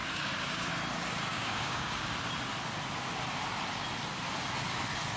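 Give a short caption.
Steady outdoor background noise, a continuous even hiss with no distinct calls or knocks.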